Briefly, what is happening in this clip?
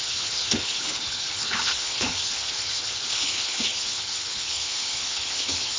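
Sliced kakrol (spiny gourd) sizzling steadily in oil in a metal pan while being stirred. A metal spatula knocks against the pan a few times.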